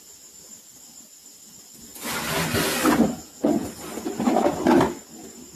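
A pink toy makeup box being handled and slid across a mat. After a quiet start there is a scraping rub about one and a half seconds in, then a sharp knock, then more scraping with a knock around four and a half seconds in.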